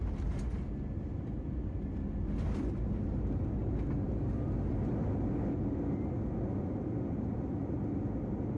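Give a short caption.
Airbus A321 jet landing.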